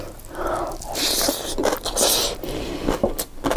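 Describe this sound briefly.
Close-miked chewing of a mouthful of rice and dried buffalo meat (sikuti), a run of many small wet clicks and crunches, with fingers mixing the rice and meat on a steel plate.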